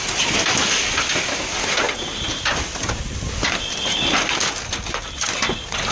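Burning barn crackling and popping: irregular sharp snaps over a low, steady rumble.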